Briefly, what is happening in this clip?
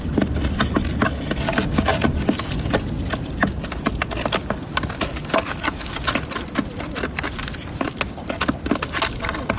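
Feral pigeons pecking sunflower seeds and bread on a wooden feeder tray close to the microphone: rapid, irregular taps and clicks of beaks and feet on the wood and seed husks.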